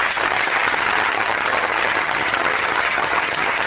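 Seated audience applauding steadily, many hands clapping at once.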